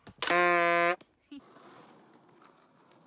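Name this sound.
horn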